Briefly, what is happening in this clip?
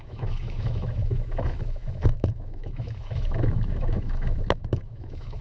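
Kayak being paddled: paddle blades dip and splash in a repeating stroke rhythm over a steady low rumble of water and wind on the kayak-mounted camera's microphone.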